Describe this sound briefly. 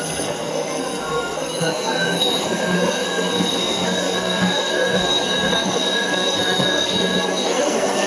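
LEGO Technic double-acting steam engine model running, its piston, valve linkage and flywheel clattering continuously.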